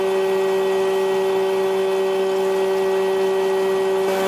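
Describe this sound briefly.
Steady machine hum made of several held tones, from a Tesker die thread roller running as its dies roll an Acme thread onto a steel bar.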